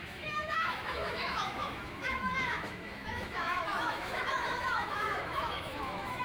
The plaza in front of the temple, Very many children are playing games, Zoom H4n+ Soundman OKM II
Shuilin Township, 雲151鄉道